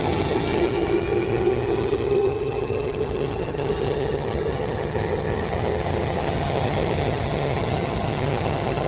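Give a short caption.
305 series electric train accelerating out of an underground station: the whine of its SiC VVVF inverter and traction motors rises steadily in pitch over the rumble of the wheels, with scattered clicks from the rails.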